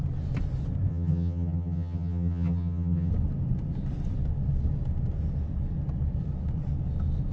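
Low, steady rumble of a vehicle heard from inside its cabin, with a few faint sharp ticks over it.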